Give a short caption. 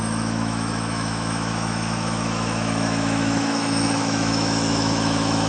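Satoh S650G tractor engine running steadily.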